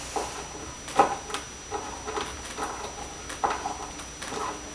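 Light, irregular clicks, about two a second, of a screwdriver turning the small screws with washers that hold the head onto a wooden spinning wheel.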